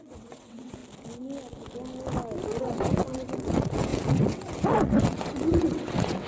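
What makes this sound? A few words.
voices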